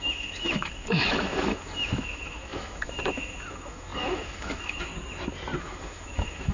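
Short high chirping calls from wildlife, repeating about once a second, over a steady low hum, with a few faint knocks.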